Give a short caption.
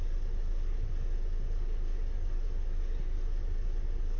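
The 8.9-litre five-cylinder Scania DC9 diesel of a 2008 Scania K230UB city bus heard from inside the cabin, idling with a steady low rumble.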